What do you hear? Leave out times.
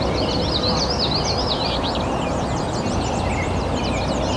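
Many songbirds chirping and singing at once, a steady chorus of quick, high calls over outdoor background noise.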